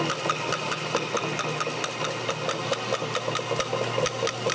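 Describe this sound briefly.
Bamboo instrument ensemble playing: angklung shaken in a fast, even rattle of pitched bamboo tones, with bamboo tubes tapped by sticks, over a low steady hum.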